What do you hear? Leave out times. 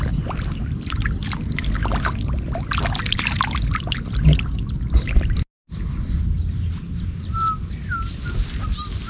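Catfish thrashing and flapping in shallow muddy water, a dense run of sharp splashes and slaps.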